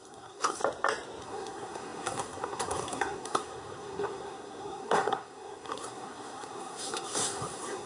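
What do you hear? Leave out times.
Metal parts of an old Briggs and Stratton single-cylinder engine being handled and fitted together: scattered clicks and clinks of the piston, connecting rod and crankshaft against the cast block.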